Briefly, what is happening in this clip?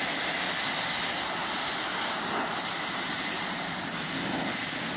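Wet abrasive blasting nozzle (Dustless Blasting) stripping rust from a steel beam: a loud, steady hiss of compressed air, water and grit striking the metal.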